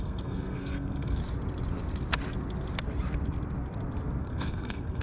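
Baitcasting reel and fishing tackle being handled while a small yellow perch is brought in: scattered sharp clicks and small rattles over a steady low rushing background.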